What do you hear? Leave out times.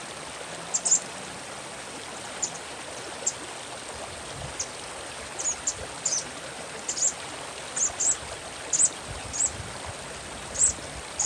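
Running stream water with a sunbird (sogok ontong) calling over it in short, sharp, high chirps, singly and in quick clusters.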